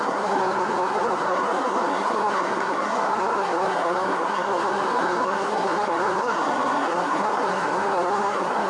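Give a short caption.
Steady road noise of a vehicle being driven: tyres and running gear making an even, unchanging rush of sound.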